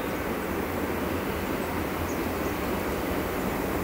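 Freight train rolling away on the rails, a steady low rumble.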